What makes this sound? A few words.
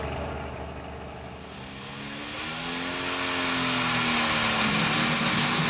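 tractor engine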